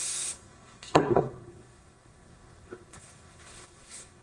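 Aerosol spray-paint can hissing as brown paint is sprayed into a puddle on a paper plate, cutting off about half a second in. About a second in comes a sharp clunk, the loudest sound, as the metal can is set down on the wooden workbench, followed by faint rustling of a loofah.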